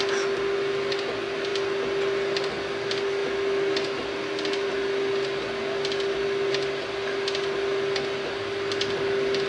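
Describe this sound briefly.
3D printer running.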